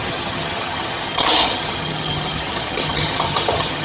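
Screwdriver working a small screw out of a laptop's plastic bottom cover: light ticks and scrapes of the bit in the screw head, with one sharp click about one and a half seconds in.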